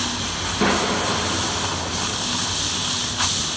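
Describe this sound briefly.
Gas cutting torch hissing steadily as it burns through steel.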